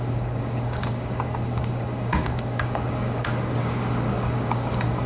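A steady low hum with scattered light clicks and taps, irregularly spaced, the sharpest about two seconds in.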